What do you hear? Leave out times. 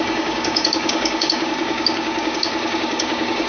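Singer-made Monica Merritt electric sewing machine running steadily while sewing a wide zigzag stitch: a motor whir with a fast, even clatter of needle strokes.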